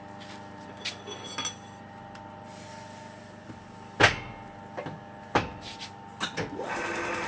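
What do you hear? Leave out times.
Wohlenberg guillotine paper cutter humming steadily as it runs.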